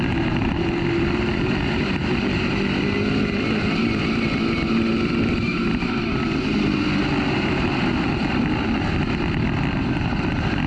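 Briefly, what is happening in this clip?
Dirt-track race car engine running hard under racing load, heard from an onboard camera, loud and continuous, its pitch wavering up and down as the car circles the track.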